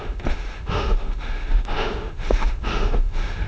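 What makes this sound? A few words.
breathing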